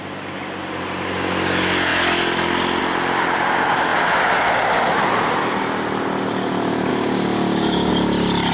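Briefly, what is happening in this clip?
Engine and road noise from a moving vehicle.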